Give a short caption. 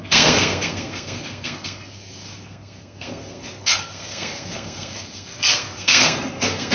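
Sheet-metal panels and frame of a dry-filter spray booth being handled and fitted by hand: irregular knocks, bangs and rattles of thin metal.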